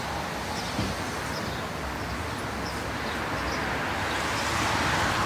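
Outdoor street ambience: a steady low hum of distant traffic with faint bird chirps and a soft thump about a second in.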